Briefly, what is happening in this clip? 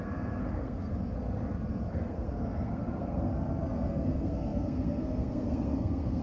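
Distant engine noise.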